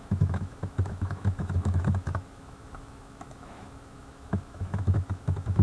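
Typing on a computer keyboard: two quick runs of keystrokes with a pause of about two seconds between them.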